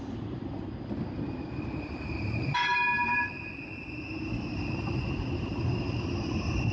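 TNG low-floor tram passing close by: a steady low rumble of wheels on the rails under a steady high electric whine. About two and a half seconds in, a single loud ding from its warning gong rings out and dies away in under a second.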